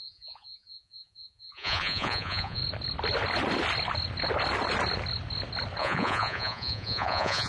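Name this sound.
footsteps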